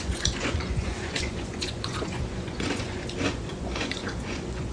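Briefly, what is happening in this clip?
Close-up mouth sounds of people chewing and biting crisp food, lettuce-wrap burgers and tortilla chips, heard as a run of small, scattered crunches.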